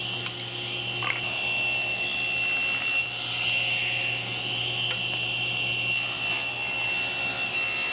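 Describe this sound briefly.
Table saw running and ripping a series of narrow wood strips.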